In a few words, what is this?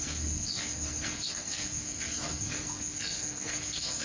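insects and birds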